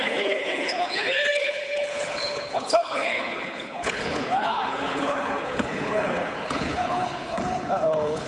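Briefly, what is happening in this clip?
A basketball bouncing on a sports-hall court during play, with short sharp knocks scattered through. Players' shouts and calls echo around the large hall.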